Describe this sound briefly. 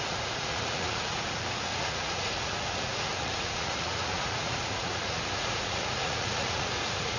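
Steady low drone of a passing Rhine cargo ship's diesel engine under an even rushing hiss of wind and water.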